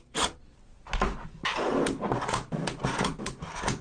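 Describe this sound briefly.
Small neodymium magnet balls being handled: quick runs of sharp clicks as strips and sheets of balls snap together and are pressed into place, with stretches of rasping rubbing as the balls slide and roll over one another.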